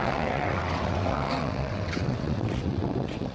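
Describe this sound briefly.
Road traffic: a vehicle passes by.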